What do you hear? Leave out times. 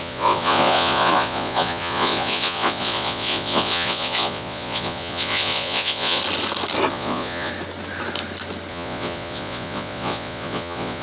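Plastic and cardboard doll packaging crinkling and rustling as it is handled and cut free with scissors, with sharp snips and clicks.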